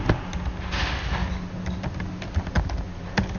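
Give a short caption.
Typing on a computer keyboard: irregular keystroke clicks.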